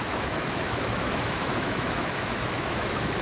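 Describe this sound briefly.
Shallow, fast river running over a rocky bed: a loud, steady rush of water.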